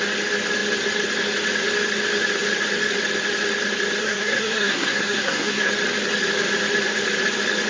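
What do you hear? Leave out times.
Countertop blender motor running at a steady high speed, blending a thick orange-peel mixture.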